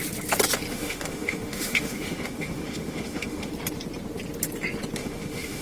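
People chewing footlong chili-cheese hot dogs: soft, scattered mouth clicks and smacks over a steady low hum inside a car cabin.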